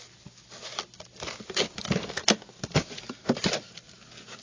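Stiff clear plastic clamshell packaging being handled and pried at, giving a string of irregular crinkles, clicks and snaps, busiest from about a second in to near the end.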